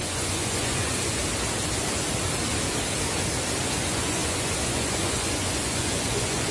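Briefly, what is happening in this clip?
Rushing floodwater torrent pouring down a hillside.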